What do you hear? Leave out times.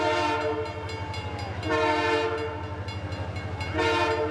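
Diesel locomotive's multi-tone air horn sounding for the level crossing as the train arrives: a few long blasts.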